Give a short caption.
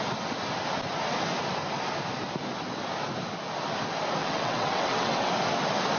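Storm surf breaking on the shore.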